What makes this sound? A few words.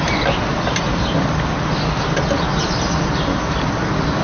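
clicking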